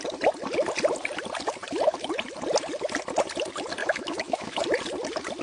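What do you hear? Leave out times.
Hands working in a clear bowl of water, a steady run of small splashes and bubbly plops.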